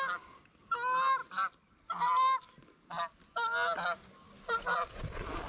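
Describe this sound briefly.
Canada geese honking.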